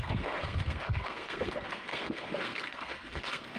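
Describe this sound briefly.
Irregular footsteps knocking and scuffing on stones and gravel as people walk through a shallow rocky creek, with the creek's shallow water trickling and splashing.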